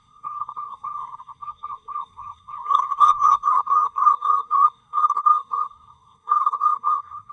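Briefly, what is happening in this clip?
Local Indonesian zebra dove (perkutut) cooing.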